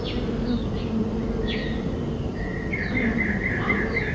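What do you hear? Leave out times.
Honeybees buzzing around flowers in a steady hum, with songbirds chirping and trilling throughout.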